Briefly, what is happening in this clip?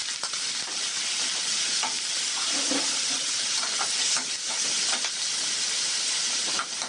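Chopped garlic and onion sizzling in hot oil in a metal wok, stirred and scraped with a metal spatula.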